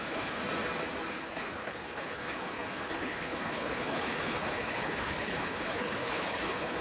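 Covered hopper cars and then tank cars of a mixed freight train rolling past, giving steady wheel-on-rail noise.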